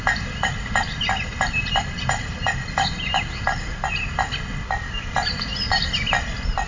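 An animal call repeated as short, even pulses, about three a second, with scattered bird chirps above it and a low wind rumble underneath.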